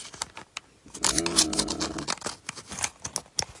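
Small plastic clicks and taps as an SD card is pushed into the slot of a Holley handheld dash display. A short hummed voice sound comes a little after a second in.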